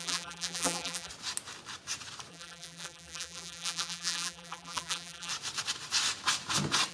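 Cloth shop rag rubbing and rustling as a gloved hand wipes ATF off the transmission case around the freshly tightened drain plug, in faint, irregular scratchy strokes.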